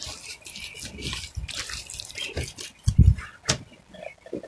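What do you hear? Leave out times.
Silicone spatula stirring flour into a soft yeast dough in a glass bowl: faint scraping and mixing sounds.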